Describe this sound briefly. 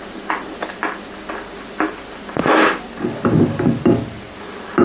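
Close-miked crunching and chewing of water-soaked, full-roasted baked clay (nakumatt). It starts with scattered crackles and a few loud bites.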